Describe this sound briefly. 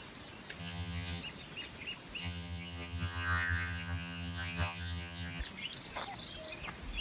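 Small birds chirping over a high, continuous insect trill that swells and fades.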